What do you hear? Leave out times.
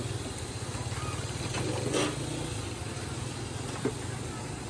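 A steady low engine hum.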